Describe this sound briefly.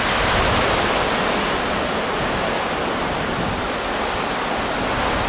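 Swift mountain river rushing over a stony bed, a steady rush of water.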